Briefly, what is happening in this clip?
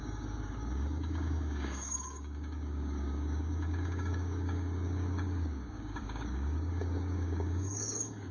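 Jeep Wrangler's engine running at low revs as it crawls up a rocky climb.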